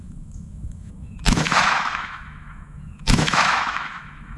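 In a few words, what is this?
rifle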